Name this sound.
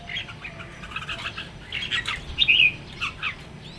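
bulbul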